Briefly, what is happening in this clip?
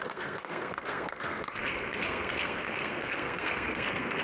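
Table tennis ball clicking sharply off bats and the table in a large hall.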